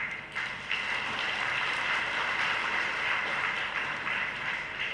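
Audience applauding, swelling about a second in and then holding steady until it cuts off abruptly.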